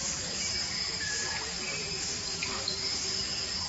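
Steady high-pitched chorus of insects, faintly pulsing, with a few faint short whistled notes over it.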